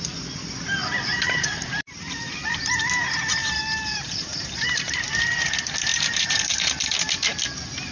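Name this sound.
rooster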